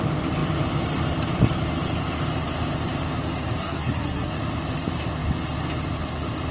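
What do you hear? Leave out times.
Crawler rice combine harvester's engine running steadily while it cuts rice, a low drone that slowly fades as the machine moves away.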